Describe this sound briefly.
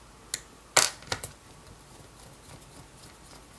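Small tri-wing screwdriver clicking and ticking against screws and metal parts inside an opened MacBook Pro laptop, in scattered, irregular light clicks, some louder than others.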